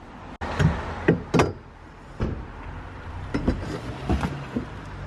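A stainless steel exhaust back box being handled and set down in a car boot: a series of knocks and clunks over a steady low rumble.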